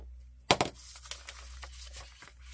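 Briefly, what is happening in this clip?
Paper handling at a craft table, heard as scattered tearing sounds, clicks and taps.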